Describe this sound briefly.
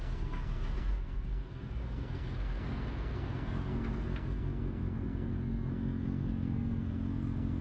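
Kawasaki Ninja ZX-10R's inline-four engine heard from the rider's seat, running at a steady, even pitch.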